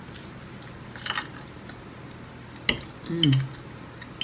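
A metal fork on a dinner plate, with one sharp clink about two and a half seconds in, followed by a brief falling hum, amid soft eating sounds.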